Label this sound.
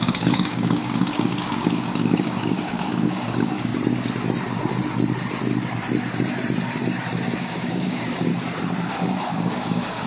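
car engine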